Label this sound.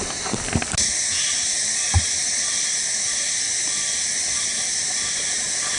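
insects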